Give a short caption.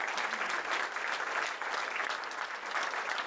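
A roomful of people applauding, many hands clapping steadily without a break.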